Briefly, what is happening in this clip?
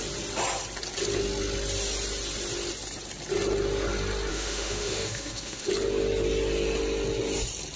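Vertical sachet packing machine running in a steady cycle.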